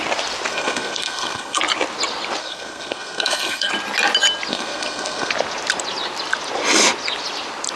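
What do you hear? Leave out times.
Close-miked chewing and wet lip-smacking of stir-fried pepper and meat strips with soft steamed buns, with scattered sharp clicks of chopsticks.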